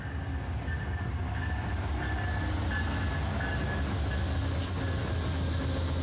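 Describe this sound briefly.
Amtrak passenger train led by two GE P42DC diesel-electric locomotives approaching and passing close by.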